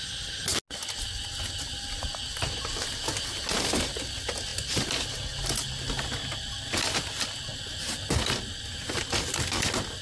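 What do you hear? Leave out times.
Scattered light knocks, clicks and rustling from hand work on repairing a house.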